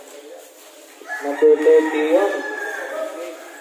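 A rooster crowing once: one drawn-out call of about two seconds, starting a little over a second in.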